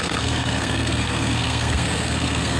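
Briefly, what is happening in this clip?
Grapple truck's engine and hydraulic loader running steadily while the boom lifts and swings a tree top.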